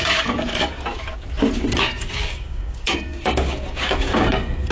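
Metal fire shovel scraping and clinking on the stone floor of a wood-fired pizza oven as it moves embers and wood pieces, with several sharp knocks at irregular intervals.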